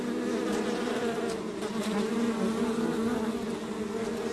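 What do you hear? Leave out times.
Many bees buzzing together as a swarm.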